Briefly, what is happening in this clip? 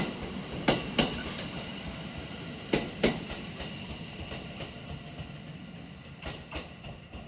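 JR 285 series Sunrise Express sleeper train passing slowly over rail joints: the wheelsets clack in close pairs.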